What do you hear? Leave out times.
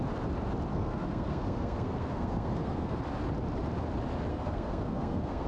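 Steady road and wind noise of a car driving at speed: an even rumble of tyres and rushing air, heaviest in the low end, with no changes.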